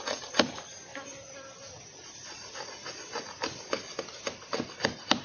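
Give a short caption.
A machete blade whittling and cutting a green wooden stick: irregular sharp clicks and knocks of cuts.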